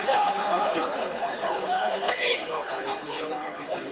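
Overlapping chatter of spectators and players' voices at an outdoor football pitch, with one sharp knock about two seconds in.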